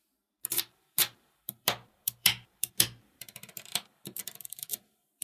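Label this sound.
magnetic balls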